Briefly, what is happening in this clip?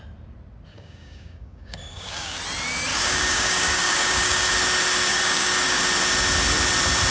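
Cordless 18-volt drill boring a rivet hole into a trailer's rear panel.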